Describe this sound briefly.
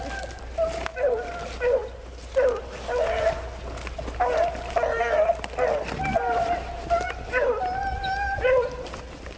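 A pack of rabbit hounds baying in full cry while running a rabbit, with long drawn-out calls overlapping one another.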